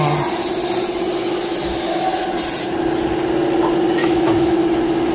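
Air-fed paint spray gun hissing as it sprays enamel paint, the hiss cutting off about halfway through. A steady motor hum continues underneath.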